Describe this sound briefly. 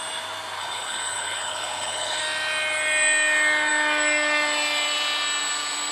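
Brushless electric motor and 4.75-inch pusher propeller of a small foam RC Su-37 jet whining in flight, a steady buzzing whine made of several stacked tones.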